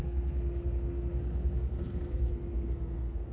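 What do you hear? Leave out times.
Driving noise heard inside a moving vehicle's cabin: a loud, steady low engine and road rumble with a droning tone that wavers slightly in pitch.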